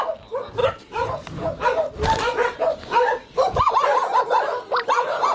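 A crowd of shelter dogs barking at once, a dense run of short, overlapping barks and yips with no pause. A couple of dull thumps come about two and three and a half seconds in.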